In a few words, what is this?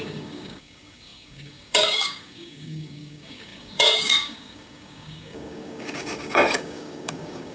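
knife chopping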